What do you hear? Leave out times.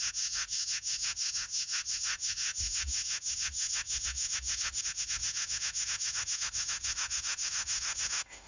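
Gloved hands rubbing a rusty pocket knife blade.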